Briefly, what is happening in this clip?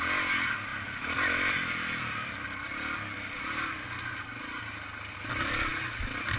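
Yamaha TT-R trail bike's single-cylinder four-stroke engine running on a dirt trail, its pitch rising and falling with the throttle, with the bike clattering over bumps.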